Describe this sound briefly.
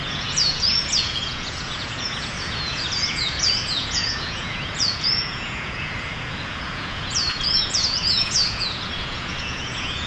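Woodland songbirds singing and calling, with many short, sharp, high notes in quick runs throughout, a pied flycatcher calling among them.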